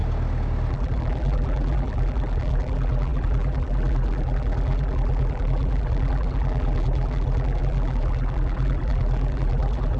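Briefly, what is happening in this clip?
1958 Massey Ferguson 35 tractor engine running steadily under load as it pulls a plough, heard from underneath the tractor.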